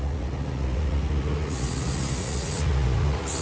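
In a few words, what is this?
sizzling batter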